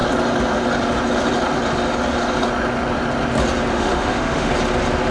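Countertop blender motor running steadily with a constant hum, pureeing chickpeas, tahini, garlic, lemon and parsley into a thick hummus paste.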